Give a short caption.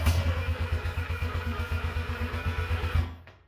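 Mazda 12A rotary engine running on a test stand with a fast, even pulsing.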